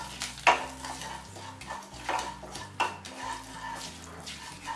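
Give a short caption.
Wooden spatula scraping and stirring a spice tempering of curry leaves, seeds and chilli powder in a little hot oil in a non-stick kadai, with a light sizzle.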